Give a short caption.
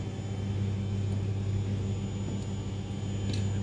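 A steady low hum with a few faint clicks and taps from food and cutlery being handled on a plate.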